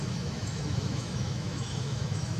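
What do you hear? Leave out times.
Outdoor forest ambience.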